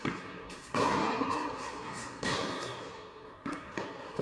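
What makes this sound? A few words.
tennis ball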